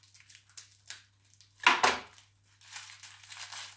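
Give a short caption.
Wrapper of a pack of ladyfinger biscuits crinkling and tearing as it is opened by hand.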